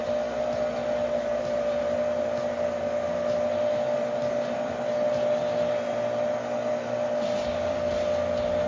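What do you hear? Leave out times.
Electrolux EKM3407R stand mixer's motor starting on speed 1, the lowest of its six speeds.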